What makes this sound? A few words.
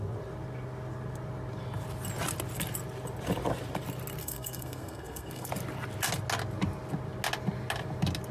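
blower fan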